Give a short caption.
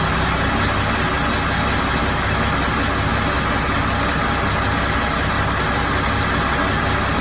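Diesel engine of a HOWO 8x4 wrecker truck running steadily with a low throb, driving the hydraulics while the crane boom is worked from the side controls.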